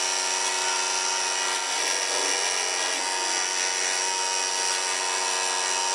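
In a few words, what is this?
scroll saw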